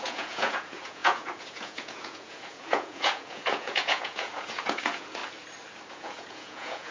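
A cat wrestling and kicking a plush kicking toy on a wooden floor: irregular scuffing, rustling and soft thumps of fur, claws and cloth against the floorboards, easing off near the end.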